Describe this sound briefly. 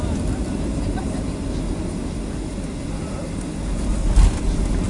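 Cabin noise of a Boeing 737 airliner during its landing rollout.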